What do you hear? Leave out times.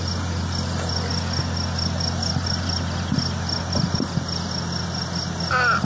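Outdoor ambience: a steady low hum.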